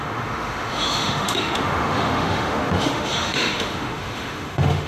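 Hand-operated oil pump being worked to push gear oil through a hose into a manual gearbox. A run of sharp clicks and clacks, one every second or so, with the loudest near the end, over a steady hiss.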